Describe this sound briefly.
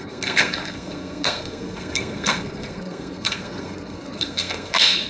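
The plastic top cover of an Orpat OEI-177 dry iron being pressed and fitted onto the iron's body: a scattered series of light plastic clicks, taps and scrapes.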